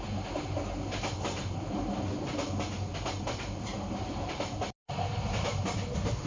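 Passenger train running at speed, heard from inside the carriage: a steady rumble with the clickety-clack of wheels passing over rail joints. The sound drops out for an instant about four and a half seconds in.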